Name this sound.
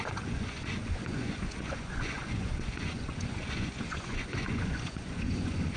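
kayak paddle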